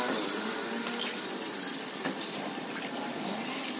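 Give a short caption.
Water poured and splashed over a motorcycle being washed by hand, with scattered drips and splashes.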